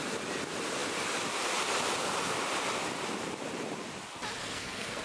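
Small surf breaking and washing up a sandy beach, a steady rushing wash that swells and falls, with wind buffeting the microphone. The sound changes abruptly about four and a half seconds in.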